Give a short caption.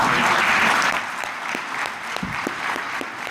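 Audience applause that builds, dips.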